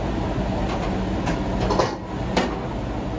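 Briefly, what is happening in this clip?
Commercial kitchen noise: a steady, loud hum of equipment running.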